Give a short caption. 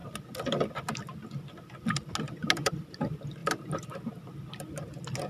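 Scattered faint clicks and taps as a fish and sabiki hooks are handled in a small outrigger canoe.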